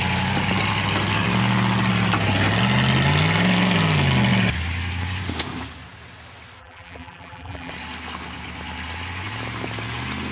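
Dodge pickup's engine revving up and down under load while crawling over rocks, with a rushing noise over it. The sound cuts off suddenly about four and a half seconds in, drops quieter, then the engine builds back up near the end.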